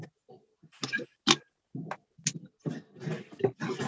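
Kitchen handling noise: a paper package crinkling and rustling, with irregular small clicks and knocks, coming and going in short patches and thickest near the end.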